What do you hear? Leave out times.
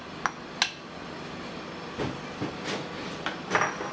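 A series of sharp knocks and clatters of kitchen utensils against a non-stick kadai as chopped onions are tipped from a bowl into the oil.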